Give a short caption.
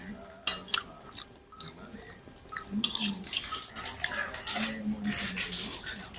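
A person eating noodles with a metal spoon and fork.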